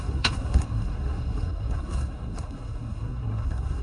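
Steady low road and tyre rumble inside the cab of a Ford Super Duty pickup driving on a wet dirt road. A few short, light clicks or rattles sound over it, the clearest about half a second in.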